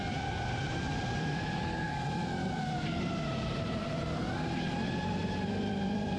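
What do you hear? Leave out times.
Motors running, a loud steady whine that wavers gently up and down in pitch.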